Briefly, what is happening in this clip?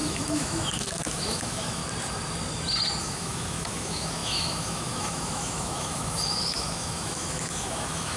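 Forest ambience dominated by insects trilling steadily at a high pitch.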